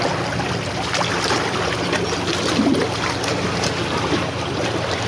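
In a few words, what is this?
waves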